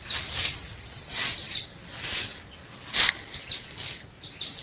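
Footsteps swishing through orchard grass, about one step a second, faint, with small birds chirping now and then.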